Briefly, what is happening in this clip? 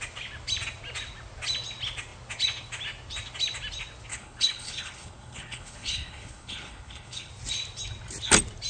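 A flock of blackbirds calling in alarm at a cat: many short, sharp calls repeating and overlapping over a low background rumble.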